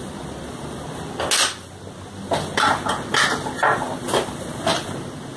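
Art supplies being handled: a quick run of about eight light clicks and clatters, small hard tools knocking together as one is picked out and taken up.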